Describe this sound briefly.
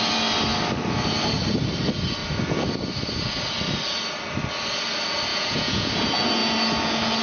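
Plate rolling machine running while rolling 10 mm steel plate into a pipe: a steady machine hum with a strong pitched tone.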